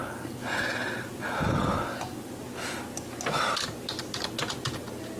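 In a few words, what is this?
keyboard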